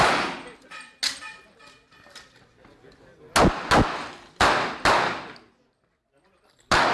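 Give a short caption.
Pistol shots fired in four strings of rapid fire, each shot with a ringing echo.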